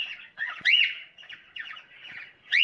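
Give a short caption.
A flock of cockatiels chattering and chirping without pause.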